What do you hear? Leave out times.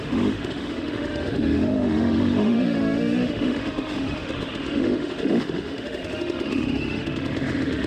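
Dirt bike engine being ridden off-road, revving up and falling back again and again as the throttle opens and closes, with brief drops in between.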